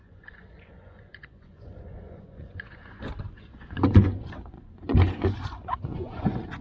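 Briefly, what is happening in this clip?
Irregular knocks, rattles and scrapes of fishing gear being handled in a boat.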